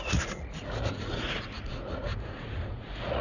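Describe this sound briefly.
Magnet-fishing rope scraping and rubbing through a gloved hand as the magnet is swung out.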